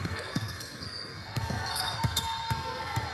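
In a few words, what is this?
basketball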